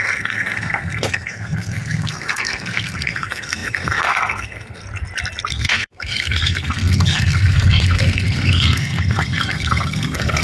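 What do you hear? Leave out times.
A large pot of beef curry boiling, with steady wet bubbling and popping.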